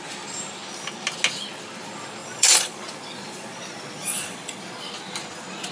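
A kitchen knife cutting raw chicken on a wooden chopping board: a few sharp knocks of the blade on the board, two close together about a second in and the loudest about two and a half seconds in, over a quiet room.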